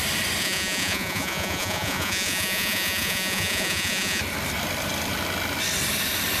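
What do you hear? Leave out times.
Drill press motor running steadily, with repeated bursts of gritty hiss as a wet 6 mm sintered diamond drill bit grinds through 8 mm glass.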